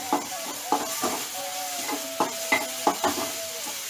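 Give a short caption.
Steel spoon stirring and scraping chopped onions and tomatoes as they fry in a metal kadai. The spoon clinks against the pan in quick, irregular strokes over a steady sizzle.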